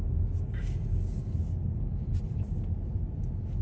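Steady low rumble of a car driving slowly, heard from inside the cabin, with a few short soft hissy noises over it.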